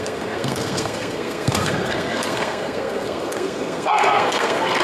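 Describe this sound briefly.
Badminton rally in a large hall.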